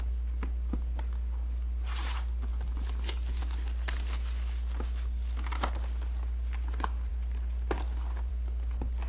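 Plastic shrink wrap being torn and crinkled off a sealed trading-card box, with scattered clicks and rustles of handling, over a steady low hum.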